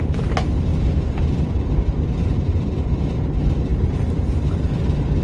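Steady low background hum, with a couple of faint short clicks in the first second.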